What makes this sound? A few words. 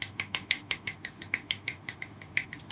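plastic parts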